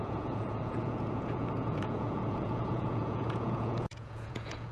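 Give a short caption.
An engine running steadily with a constant low hum and scattered clicks.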